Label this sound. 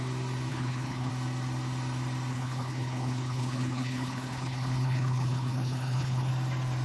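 excavator engine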